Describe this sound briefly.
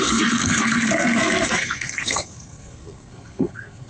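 An orange drink being poured into a glass tumbler.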